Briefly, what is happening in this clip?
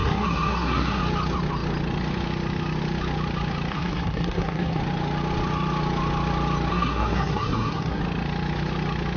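Kart engine running hard at speed, heard from the driver's seat. Its pitch rises and falls several times as the kart accelerates and backs off around the lap, over a steady rush of noise.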